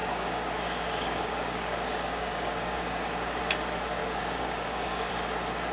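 Steady low hiss of room tone, with one short click about three and a half seconds in.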